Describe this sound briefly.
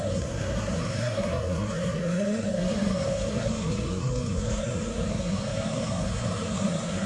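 Lumenier brushless motors and propellers of an FPV quadcopter whining, heard from the onboard camera, the pitch rising and falling with the throttle. Under it is a heavy low rush of wind and prop wash on the microphone.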